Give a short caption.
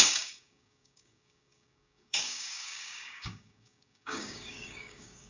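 Nano waterproof coating machine.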